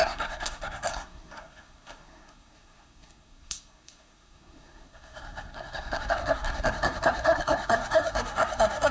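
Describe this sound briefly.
Knew Concepts 5-inch woodworker's fretsaw cutting out dovetail waste in pine: the fine blade's rapid, even back-and-forth strokes in three bouts, with short pauses between them.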